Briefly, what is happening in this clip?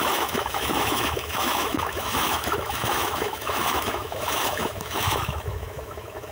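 Muddy water being scooped and flung out of a shallow pit with a steel plate.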